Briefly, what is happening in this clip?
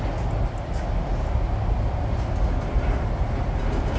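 Steady low rumble of open parking-garage background noise.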